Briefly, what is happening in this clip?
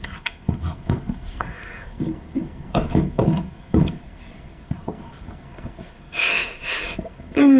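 Scattered light taps and clicks of a plastic toy horse figurine knocking against a toy hay bale and the tabletop as it is made to eat.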